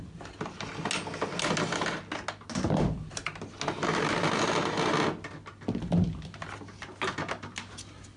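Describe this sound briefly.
Power cord of a Hoover Turbomaster upright vacuum being unwound by hand: the flex rustles and slides against the plastic body, with scattered clicks and knocks.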